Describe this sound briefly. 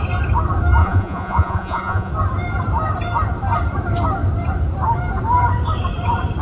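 A steady chorus of many short, overlapping honk-like animal calls, with higher bird chirps above it.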